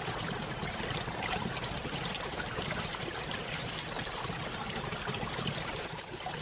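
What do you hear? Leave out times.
Steady rush of falling water from a waterfall.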